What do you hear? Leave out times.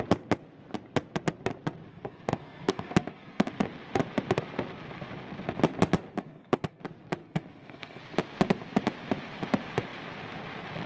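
Fireworks display: aerial shells bursting in a dense, irregular barrage.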